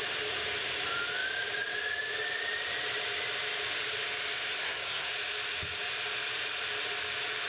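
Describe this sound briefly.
Steady, loud rushing roar of a sounding rocket in powered ascent, heard through its onboard camera.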